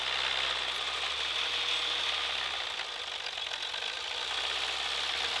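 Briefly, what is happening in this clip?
1980 UAZ-469 off-roader's four-cylinder petrol engine working through deep snow, its revs rising and falling again and again.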